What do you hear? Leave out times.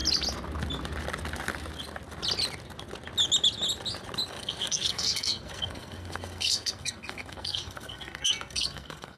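A crowd of young caged lovebirds chirping and chattering: many short, high-pitched calls overlapping in busy flurries that swell and ease off.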